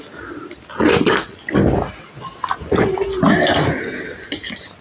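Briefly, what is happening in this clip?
A metal spoon clicking and scraping in a plastic cup of raib (Moroccan set yogurt), with wet mouth sounds of eating it in several short bursts.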